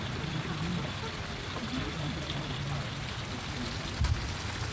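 Small fish sizzling as they fry in a wok on a portable gas stove, a steady crackling hiss, with a couple of knocks near the end.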